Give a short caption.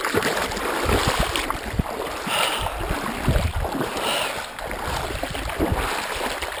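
Water sloshing and splashing around an action camera held at the surface of a shallow river, with irregular splashes.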